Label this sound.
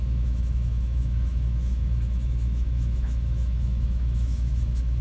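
pencil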